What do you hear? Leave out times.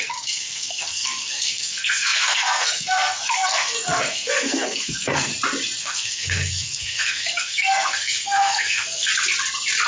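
Arroz valenciana bubbling under a glass lid as it simmers: a quick run of short bubbling blips over a steady hiss.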